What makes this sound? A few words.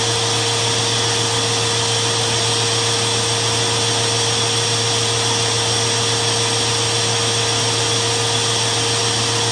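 vacuum cleaner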